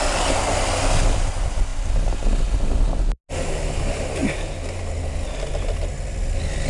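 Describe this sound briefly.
Parallel-twin adventure motorcycle engine running under way on a dirt track, its pitch rising and falling with the throttle.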